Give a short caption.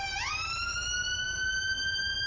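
Ambulance siren in wail mode, its pitch sweeping slowly down and back up.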